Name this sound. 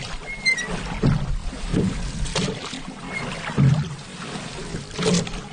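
paddle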